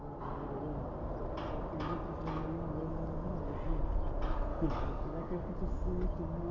Kalemegdan, Belgrade - Priprema za koncert (concert preparation)
Belgrade, Serbia, 14 June 2011